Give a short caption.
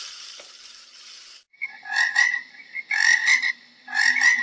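A frog croaking.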